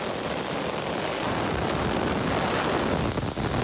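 Compressed shop air blowing in a steady hiss, drying brake cleaner off a scuffed wheel before it is painted.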